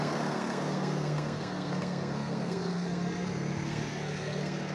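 A steady, low engine drone over a hiss of outdoor background noise, easing slightly toward the end.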